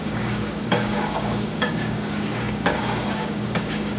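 Butter and olive oil sizzling faintly on a hot griddle as a spatula moves them around, with four light clicks about a second apart, over a steady low hum.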